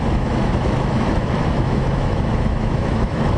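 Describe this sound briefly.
Single-cylinder four-stroke racing kart engine running at speed, heard from on board the kart: a continuous loud drone whose pitch rises and falls a little with the throttle through the corners.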